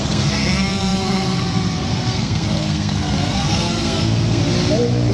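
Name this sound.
ATV engine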